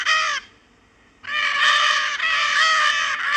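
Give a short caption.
Parrot squawking: two runs of rapidly repeated loud calls.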